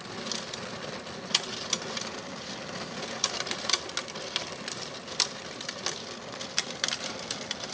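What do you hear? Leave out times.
Child's ride-on toy tractor rolling along a cracked asphalt path: a steady mechanical whir with its hard plastic wheels rattling and clicking over the rough surface.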